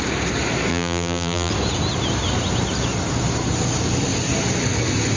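Heavy Tata dump truck driving along a road: steady diesel engine and tyre noise.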